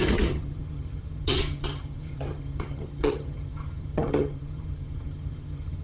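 A quick run of ratcheting clicks for about half a second, then a handful of separate light clicks and taps spread over the next few seconds, all over a steady low electrical hum.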